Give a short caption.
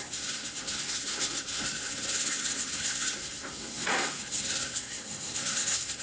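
Pressure canner's weighted jiggler rocking on its steam vent at 10 pounds of pressure: a fast rattling hiss of escaping steam with a few louder puffs, the weight regulating the canner's pressure. A faint steady high tone runs through it.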